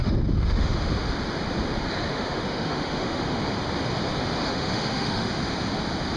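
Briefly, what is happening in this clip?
Surf breaking and washing up the beach in a steady hiss.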